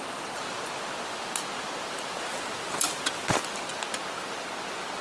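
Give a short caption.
A few short sharp clinks and knocks of a metal cook pot and its lid as the pot is lifted off a wood-burning camp stove and its lid opened, over a faint steady hiss.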